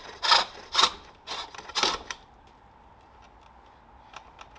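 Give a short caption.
Hook tool cutting green wood on a pole lathe as the core of a bowl is turned down.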